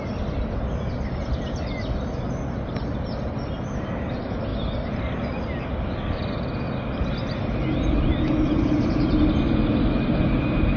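Class 66 diesel locomotive approaching in the distance with a freight train: a low engine rumble that grows louder from about seven seconds in. Birds chirp faintly in the first half.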